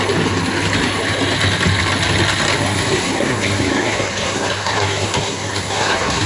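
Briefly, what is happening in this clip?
Hornby OO gauge Flying Scotsman model locomotive running on the track, its small electric motor giving a steady low hum, with faint clicks from the wheels over the rails.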